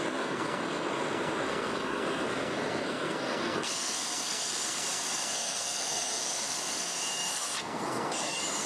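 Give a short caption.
Cordless drill spinning a brass wire wheel against torch-heated sheet steel, rubbing brass onto the hot metal, over the steady hiss of a handheld gas torch.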